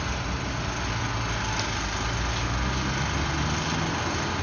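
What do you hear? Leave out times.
Street traffic running steadily.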